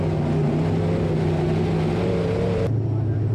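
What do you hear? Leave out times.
Engine of a dirt-track Hotmod race car heard from onboard, its pitch rising and falling as the throttle is worked.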